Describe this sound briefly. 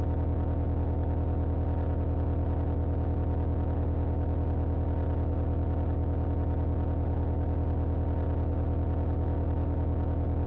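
A very loud, heavily distorted buzzing drone, clipped at full volume. It holds one steady pitch with heavy low harmonics and a fast, even pulsing throughout.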